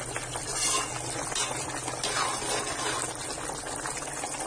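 Thick mutton gravy simmering and bubbling in ghee in a kadai as its water cooks off, the stage before the ghee separates. A single sharp tap about one and a half seconds in.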